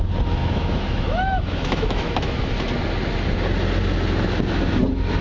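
Jeep Cherokee XJ engine running slowly as it crawls over rocks, mixed with heavy wind buffeting the microphone. About a second in there is one short rising-then-falling high tone.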